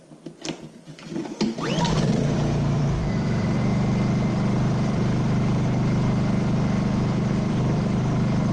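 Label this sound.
generator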